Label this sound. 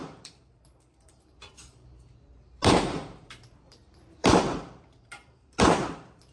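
pistol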